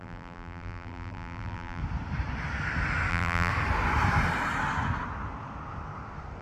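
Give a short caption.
Road traffic: three vehicles pass close by in turn, each a swell of tyre and engine noise that rises and fades, over a low rumble of wind on the microphone.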